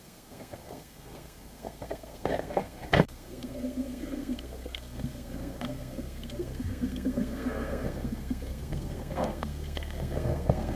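Underwater sound picked up by an action camera's waterproof housing while snorkelling: muffled water movement and bubbling with scattered clicks, one sharp click about three seconds in. A low steady hum grows from about seven seconds in.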